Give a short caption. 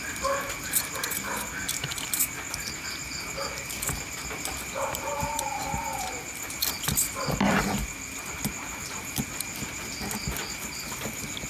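Scattered small metal clicks and taps as screws, nuts and metal connector strips are fitted to the terminals of a four-cell LiFePO4 battery holder and tightened with a screwdriver. A steady high chirring of crickets runs underneath.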